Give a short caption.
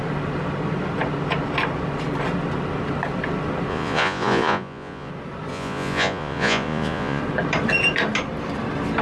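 Scattered metal clicks and clinks of a drum brake's shoe adjuster being fitted and worked into place against the steel backing plate and brake shoe.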